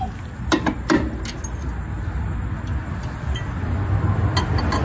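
Socket wrenches on the lower rear shock absorber's bolt and nut clinking against the metal: a couple of sharp metallic clicks about half a second in, then a few lighter ticks, over a low rumble that grows near the end.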